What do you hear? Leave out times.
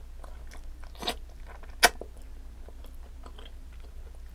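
Close-miked eating sounds of green mussels, fried tilapia and rice eaten by hand.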